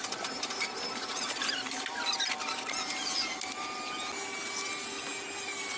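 Scraping of a block rubbed along the rim of a cement tank to smooth it, with a few sharp clicks.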